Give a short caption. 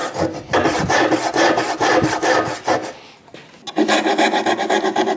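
Hand saw cutting dovetails in hardwood, a rapid run of even back-and-forth strokes. It comes in short stretches that stop suddenly.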